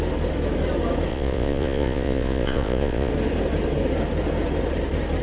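Honda CBF600's inline four-cylinder engine idling steadily, with no revving.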